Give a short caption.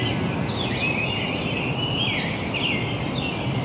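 A dense chorus of small songbirds chirping and twittering without pause, over a low steady hum.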